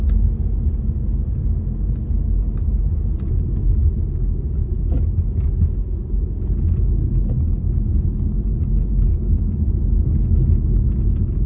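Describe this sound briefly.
Car driving on an uphill mountain road, heard from inside the cabin: a steady low rumble of tyres and engine, with small jingling and rattling clicks from loose items in the car.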